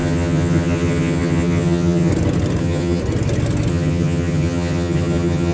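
1970 GMC truck engine idling steadily, with an even low note.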